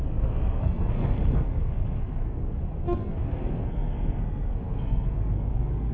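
Steady roadside traffic rumble from passing cars and motorbikes. A short vehicle horn toot sounds about halfway through.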